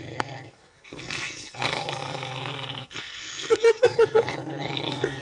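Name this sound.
dog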